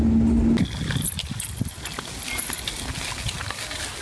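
Steady drone of a moving car heard inside the cabin, cut off suddenly after under a second. Then a much quieter outdoor background with scattered faint ticks and rustles.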